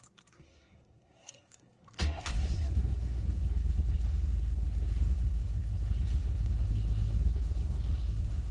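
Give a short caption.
1986 Chevrolet G30 motorhome engine on a cold start: keys jangle and click at the ignition.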